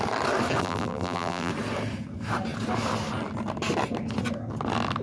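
Styrofoam clamshell takeout container being handled and its lid pressed shut: the foam squeaks, creaks and scrapes, loudest in the first second, with a few sharp clicks later.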